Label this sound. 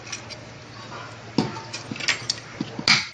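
hammer tapping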